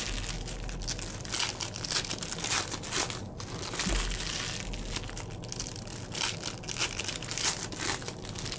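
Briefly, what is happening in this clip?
Foil wrappers of hockey card packs crinkling as they are torn open and emptied by hand.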